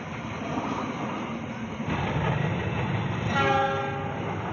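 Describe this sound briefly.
Diesel-hauled passenger trains at a station.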